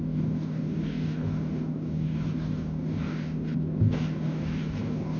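Hands kneading and pressing a crumbly dough on a work surface, heard as faint soft rubbing and pressing sounds over a steady low hum.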